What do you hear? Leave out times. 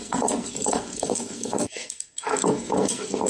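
Stone roller of a sil-batta grinding fresh thankuni leaves on a flat stone slab without water.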